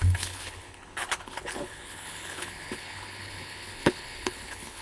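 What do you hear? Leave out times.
Small hand tools and tablet parts being handled during a screen repair.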